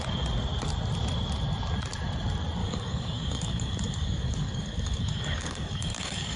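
Brush fire of burning wood and branches crackling, with irregular sharp pops, a few close together around six seconds in. Night insects keep up a steady high chirring underneath.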